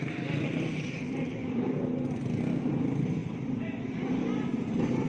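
Small motor scooter engines running at low speed over steady crowd chatter.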